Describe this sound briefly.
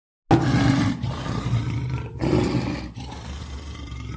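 A string of different animal sounds, each cut off abruptly for the next.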